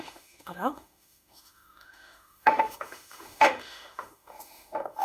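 A glass jar being closed with its plastic screw lid and handled on a countertop, with a couple of sharp knocks about two and three seconds in.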